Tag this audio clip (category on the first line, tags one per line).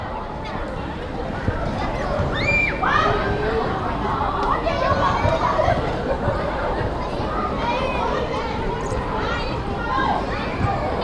Soundscapes > Urban
children
playground
kidsplaying
schoolyard